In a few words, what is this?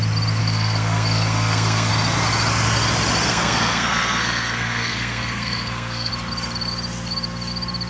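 outdoor ambience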